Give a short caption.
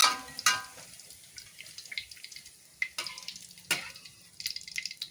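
Metal slotted spoon and ladle clinking and scraping against a wok over and over as tofu-egg fritters are lifted out of hot frying oil, with a light sizzle and oil dripping back into the wok.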